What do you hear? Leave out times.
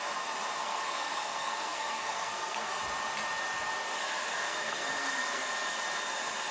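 Handheld hair dryer blowing steadily, a rush of air with a steady high whine over it, used to dry a dog's coat.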